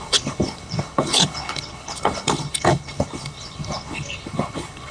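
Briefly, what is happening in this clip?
Kitchen knife cutting raw chicken breast on a thick wooden chopping block: irregular sharp taps as the blade goes through the meat and knocks the board.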